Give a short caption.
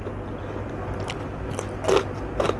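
Close-up chewing of a bite of raw cucumber.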